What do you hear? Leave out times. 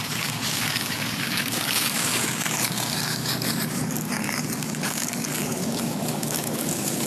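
Dry fallen leaves rustling and crackling under two basset hound puppies as they wrestle and chew on the ground, in irregular bursts of small crackles.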